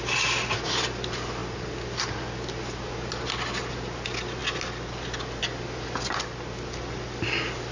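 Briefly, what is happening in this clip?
Hands handling a small hinged display box and an encased trading card: scattered light clicks and short rustles, with a few sharper clicks.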